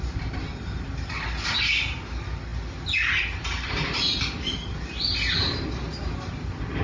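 Pacific parrotlet chirping: a handful of short chirps, several sliding down in pitch, the loudest about two seconds in.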